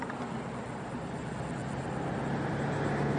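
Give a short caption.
A motor vehicle running and passing, with a low engine hum and road noise.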